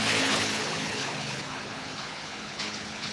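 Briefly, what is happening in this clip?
An Athens tram rolling past close by on its tracks, with a few sharp clicks from the wheels and rails. As it goes by.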